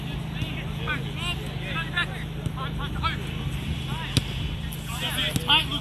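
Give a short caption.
Players and spectators shouting calls across a soccer field, over a steady low rumble.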